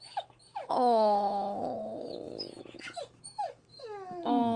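Six-month-old puppy crying: short high whines, then a long held howl about half a second in, more short whines, and a second long howl starting near the end. It is crying at another dog seen outside the window.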